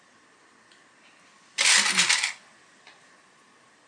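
A brief clatter of small hard objects, under a second long, about two seconds in, over quiet room tone.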